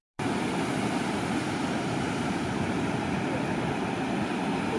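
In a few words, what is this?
ocean surf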